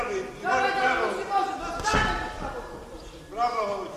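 Men's shouting voices echoing in a large hall, with one sharp thud about two seconds in.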